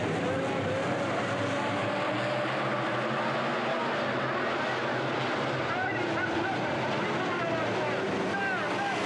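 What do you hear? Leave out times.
A pack of IMCA sport modified dirt-track race cars running at speed, their V8 engines loud and continuous, pitch rising and falling as the cars accelerate and pass.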